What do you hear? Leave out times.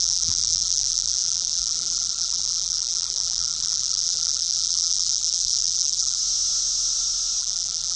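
A steady, high-pitched drone of insects, with a fainter, lower steady whine beneath it.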